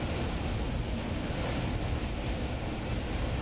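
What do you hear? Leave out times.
Passenger train running across a railway bridge, heard from the open window: a steady, loud rumble and rattle of wheels on rails.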